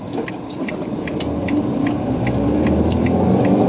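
Car engine and road rumble heard from inside the cabin, growing louder as the car picks up speed, with a light regular ticking two or three times a second.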